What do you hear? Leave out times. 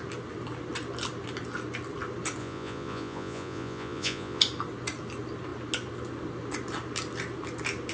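Eating fried chicken wings.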